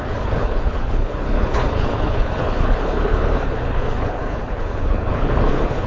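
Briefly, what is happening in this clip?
Kymco Xciting S400i scooter running at low road speed, its engine mixed with wind rumble on the camera microphone.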